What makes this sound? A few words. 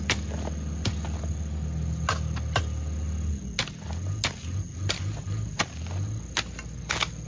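chopping tool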